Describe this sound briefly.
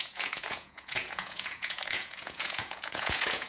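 Thin clear plastic film crinkling and crackling as it is peeled and pulled off a plastic Pyraminx puzzle by hand, a dense run of small crackles with brief pauses.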